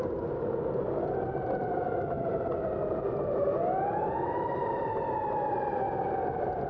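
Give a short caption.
An emergency-vehicle siren wailing over steady wind and road noise from the moving bicycle.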